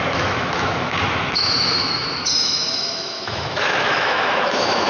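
Basketball bouncing on a hardwood court in a large echoing gym, with a couple of high sneaker squeaks on the floor in the middle and players' voices.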